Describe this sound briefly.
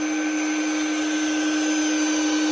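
A small electric motor or fan whining steadily at a constant pitch, over a hiss.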